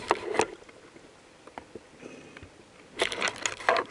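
Underwater recording from a camera just below the surface: sharp clicks and splashy crackle of water and handling around the camera housing, in a burst at the start and again for the last second, quieter in between.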